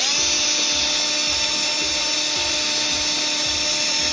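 Small electric hobby drill spinning up and running at a steady high speed, used to drill a pilot hole for a planking nail in a model ship's hull; it stops abruptly near the end.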